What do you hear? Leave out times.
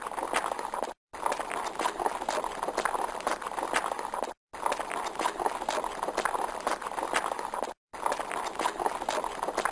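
Hooves of several horses galloping on dry dirt, a fast, continuous drumming of hoofbeats.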